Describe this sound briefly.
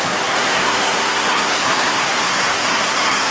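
Sea surf breaking and washing up a sandy beach.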